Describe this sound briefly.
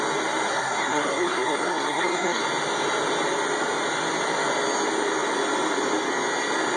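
Rotovac 360i rotary carpet extractor running as it is worked over carpet: a continuous suction roar with a steady hum, unchanging throughout.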